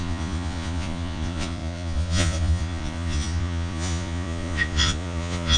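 A steady low engine rumble runs under light metallic clicks and clinks of steel gearbox parts being handled. The clicks come once about two and a half seconds in and in a small cluster near the end.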